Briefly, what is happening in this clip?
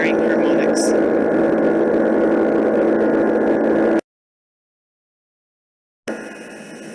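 A recording of speech buried under loud, steady jet engine noise, with a low hum and steady tones, is played back; the speech is barely audible through the noise.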